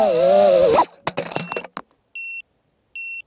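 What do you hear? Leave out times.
3-inch FPV drone's motors and propellers whining.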